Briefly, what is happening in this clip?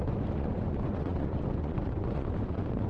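Biplane's radial engine running steadily in flight, under a heavy rush of wind buffeting the microphone.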